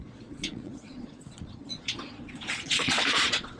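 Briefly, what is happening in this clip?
Wet gram-flour and turmeric paste squelching as fingers scoop it from a glass bowl and rub it onto the skin of the upper lip.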